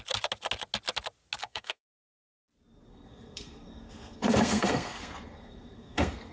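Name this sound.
air fryer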